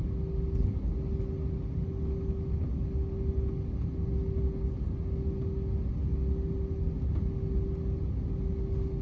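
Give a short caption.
Jet airliner cabin noise while taxiing: a steady low rumble from the engines and rolling gear, heard from inside the cabin.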